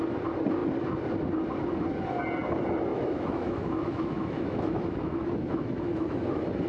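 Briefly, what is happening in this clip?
Vintage Kotoden electric railcar running at speed, heard from inside the cab: a steady rumble of wheels on rails with clickety-clack over the track.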